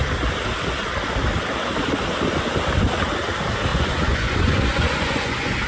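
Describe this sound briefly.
Shallow flash-flood water running across a street, a steady rushing noise, with wind buffeting the microphone in gusts.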